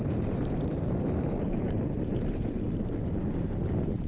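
Steady, loud wind noise on a bike-mounted camera's microphone, over the rumble of mountain-bike tyres rolling down a loose, rocky dirt trail.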